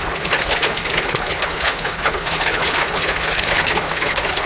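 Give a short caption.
A hailstorm pelting a car's roof and windows, heard from inside the car.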